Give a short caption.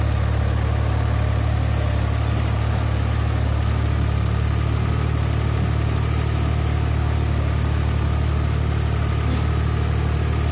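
Tractor engine running steadily at an even speed, with no change in pitch.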